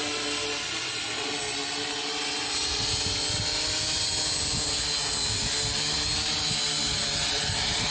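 F450 quadcopter's brushless motors and propellers whirring steadily as it descends to land under automatic return-to-home. From about two and a half seconds in, a low gusty rumble joins.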